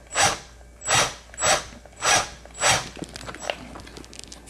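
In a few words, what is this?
power drill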